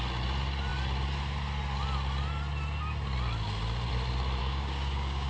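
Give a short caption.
Diesel engine of a small crawler bulldozer pushing soil, running steadily under load.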